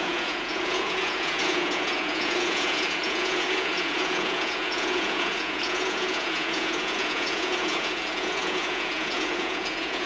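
Hand-cranked wooden rope-maker's wheel being turned steadily to twist rope. It makes a continuous, even mechanical sound.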